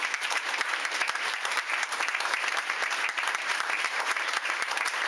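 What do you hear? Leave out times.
Audience applauding: the dense, steady clapping of a roomful of people.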